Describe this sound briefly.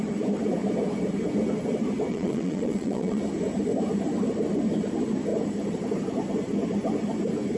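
Steady whirring hum of aquarium equipment, air pumps and filters, running without a break.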